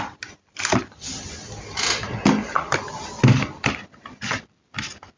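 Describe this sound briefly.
Cardboard bait boxes and plastic packets being handled and set down on a table.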